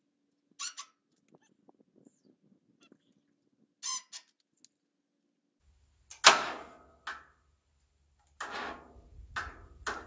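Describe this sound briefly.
The sawmill's small gas engine being cranked by its electric starter on a weak, dying lawnmower battery.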